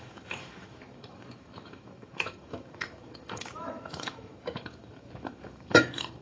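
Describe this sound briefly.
People chewing and biting into fried samosas, the crisp pastry crunching in many irregular crackles.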